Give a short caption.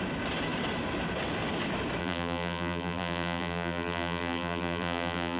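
Freight train of covered hopper cars rolling past close by: a loud, steady noise of steel wheels on the rails.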